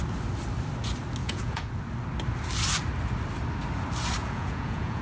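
Handling noise from a plastic-bodied leaf blower being lifted and moved: scattered sharp clicks and knocks and two short rubbing scrapes, the second about four seconds in, over a steady low rumble.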